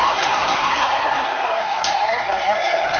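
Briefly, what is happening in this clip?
A crowd of young partygoers cheering a drink being downed. It opens with two short shouts.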